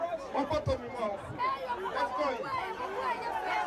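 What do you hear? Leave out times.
Speech and crowd chatter: several voices talking at once, with a man speaking into a handheld microphone among them.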